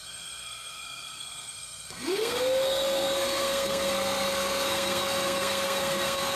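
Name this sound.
CNC router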